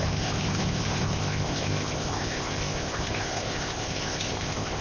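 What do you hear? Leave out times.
Water from a small pump jetting out of a thin plastic tube and splashing onto a toy tractor, a steady pouring and trickling with a few brief high plinks.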